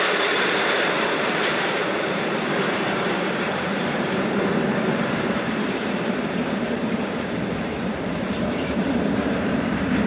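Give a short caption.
Freight train of tank wagons rolling past on steel wheels.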